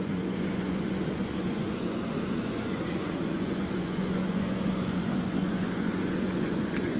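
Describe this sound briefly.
Amtrak passenger train standing at the platform, idling with a steady low hum.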